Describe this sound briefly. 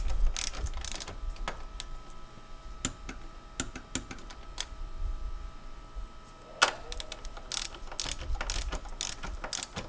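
Long-handled socket wrench ratcheting in several bursts of rapid clicks, with pauses between them, as nuts at the top of a Honda/Acura Integra's front shock tower are tightened.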